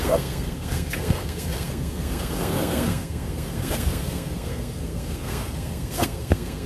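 Steady low rumble of noise on the microphone, with a few sharp clicks scattered through it.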